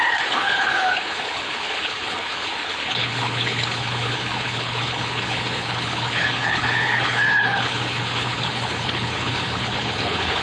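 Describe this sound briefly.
A rooster crowing in the background.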